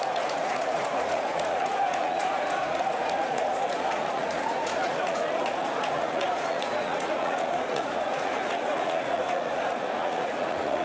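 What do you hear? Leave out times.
Football stadium crowd cheering and chanting after a goal, loud and steady from its sudden start, with a low regular pulse underneath.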